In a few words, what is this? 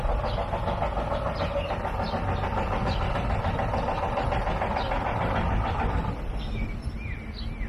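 vehicle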